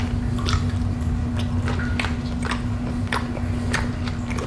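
Close-miked chewing of Baconator fries: irregular wet mouth clicks, one to a few per second, over a steady low hum.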